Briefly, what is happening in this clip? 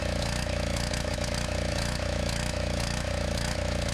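Portable generator's Honda engine running steadily.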